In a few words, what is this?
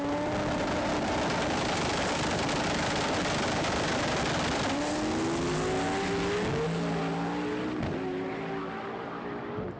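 race car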